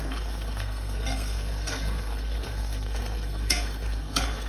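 A utensil stirring braised chicken in an enamelled pot, with about four light clicks against the pot and the food cooking underneath. A low steady hum runs beneath.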